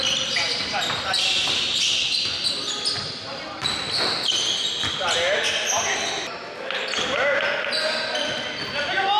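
Basketball game in a large gym: a basketball bouncing on the court floor in repeated sharp knocks, short sneaker squeaks on the floor, and players' voices calling out, all with the echo of a big hall.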